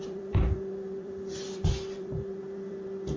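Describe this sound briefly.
Nike Air Max Plus sneakers stepping and shifting on a wooden floor: about five soft thuds of the soles.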